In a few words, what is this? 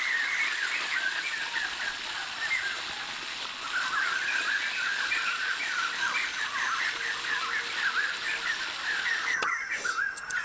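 birds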